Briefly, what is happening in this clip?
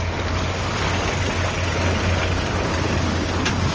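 Long-tail boat engine running steadily, with water and wind noise on the microphone.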